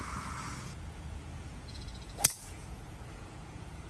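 A golf club striking a ball off the tee: a single sharp click about two seconds in, over a low steady outdoor rumble.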